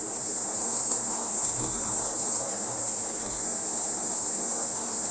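A steady, high-pitched insect drone in tropical forest, over the even rush of a rocky river.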